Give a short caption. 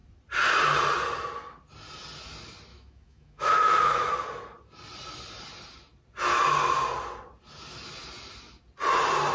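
A person breathing deeply and slowly, catching their breath after a set of dumbbell curls.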